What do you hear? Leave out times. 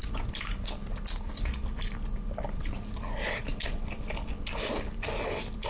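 Close-miked ASMR eating sounds of soft fish being bitten and chewed, with many short mouth clicks and smacks spread irregularly throughout.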